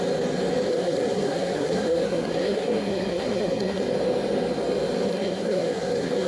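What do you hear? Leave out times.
A forge running with a steady, unchanging rushing noise, heavy in the low-middle range, while a knife blade is heated to non-magnetic ahead of an oil quench.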